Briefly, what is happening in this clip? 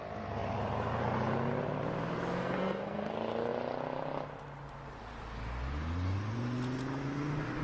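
BMW M5 E60 V10 engines accelerating hard, one run after another: the revs climb steeply in each gear and drop at the shifts.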